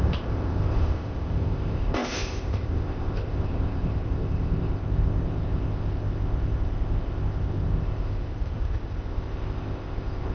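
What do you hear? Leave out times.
Interior ride noise of a moving 2015 Gillig Advantage transit bus: a steady low engine and drivetrain drone with road noise and rattles.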